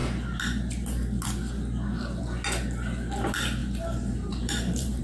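Metal fork clinking and scraping against a plate while eating, with about seven light, separate clicks.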